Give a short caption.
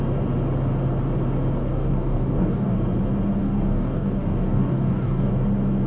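Engine and propeller of a single-engine propeller airplane droning steadily, heard from inside the cockpit.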